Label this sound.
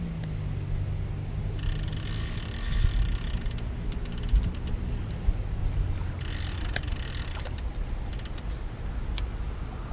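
fishing reel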